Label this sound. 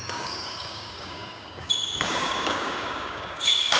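badminton racket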